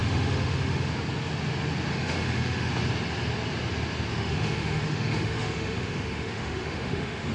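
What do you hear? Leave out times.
SRT Hitachi diesel locomotive's engine running as it pulls a passenger train out past.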